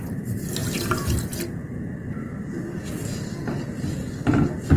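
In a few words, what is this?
liquid pouring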